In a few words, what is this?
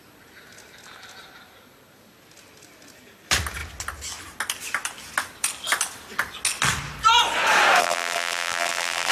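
crowd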